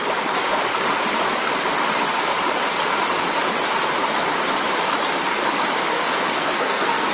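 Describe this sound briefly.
Shallow mountain creek running steadily over its rocky bed, an even, unbroken rush of water.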